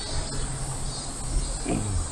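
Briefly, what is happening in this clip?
Cicadas buzzing in steady pulsing waves, over a low wind rumble on the microphone from riding.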